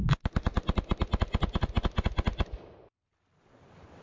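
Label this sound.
rifle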